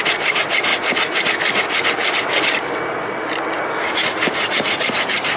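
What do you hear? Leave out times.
Gardenic folding pruning saw cutting through a thick tree root by hand with quick back-and-forth strokes.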